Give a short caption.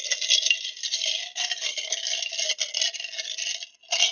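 Foil-wrapped chocolate coins handled close to the microphone: dense crinkling of the gold foil and the coins rattling against one another.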